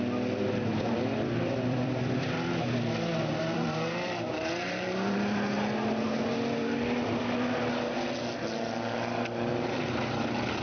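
Several banger-racing cars' engines running and revving at once, their pitches rising and falling over one another in a continuous loud din.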